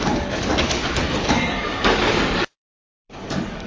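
Busy, echoing noise of a group in a large school gym: a dense jumble of clatter and knocks on the hardwood floor. About two and a half seconds in it cuts to dead silence for about half a second, then resumes.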